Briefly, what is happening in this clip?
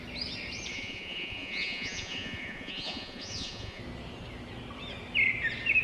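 Songbirds singing.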